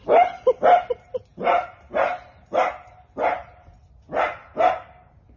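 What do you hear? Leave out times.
Small dachshund barking.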